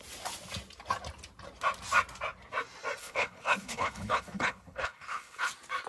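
A dog panting steadily, about three quick breaths a second.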